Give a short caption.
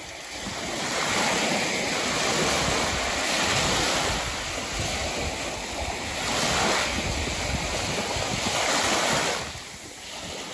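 Ocean surf.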